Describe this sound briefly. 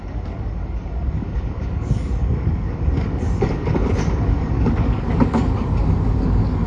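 Indian Railways WDM diesel locomotive passing at speed.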